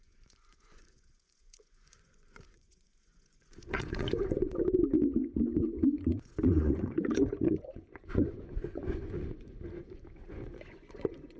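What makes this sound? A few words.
water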